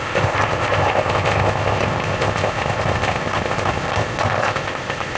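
Infinity Nado spinning top wobbling at the end of its spin on a plastic stadium floor: a growing scraping rattle, then a few quick clacks about three and a half to four and a half seconds in as the dying top tips and its rim strikes the floor.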